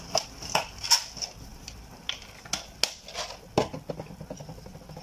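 Black pepper being ground with a hand-twisted pepper mill: a quick run of crunching clicks, then a few scattered clicks and a single knock about three and a half seconds in.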